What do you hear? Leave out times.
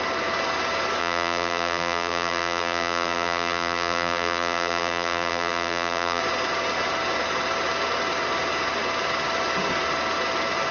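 Home-movie film projector running: a steady mechanical whir with constant tones in it, unchanging throughout.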